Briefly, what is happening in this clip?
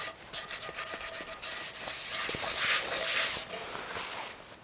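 Paper towel rubbed around the inside of a cast iron skillet, wiping out leftover grease: a squeaky scrubbing in two long spells.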